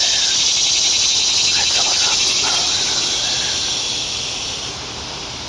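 Cicadas singing in a loud chorus of high, finely pulsing buzzing that dies away about four and a half seconds in.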